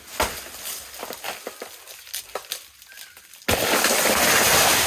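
Dry banana leaves and stalk crackling and snapping as a banana plant is pulled at, with one sharp snap about half a second in. About three and a half seconds in, a sudden loud rush of rustling leaves begins and lasts over a second.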